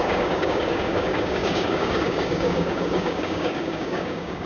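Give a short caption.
A train hauled by the steam locomotive LNER J27 65894 running past out of sight and moving away: a continuous rumble with wheels clattering over the rail joints, fading steadily.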